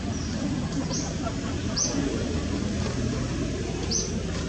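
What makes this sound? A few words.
bird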